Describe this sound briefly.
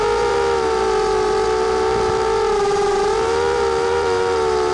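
Hexacopter's six Tiger MN1806-2300kV brushless motors and propellers whining in flight, several close pitches wavering up and down together as the throttle shifts.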